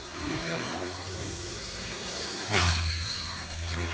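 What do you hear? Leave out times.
Electric RC helicopter (Align T-Rex 500L) in flight: the high whine of its motor and rotor, sagging in pitch and climbing again as it manoeuvres.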